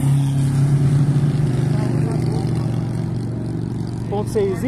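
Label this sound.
car engine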